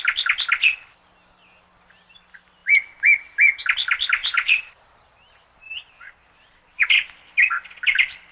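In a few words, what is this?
bird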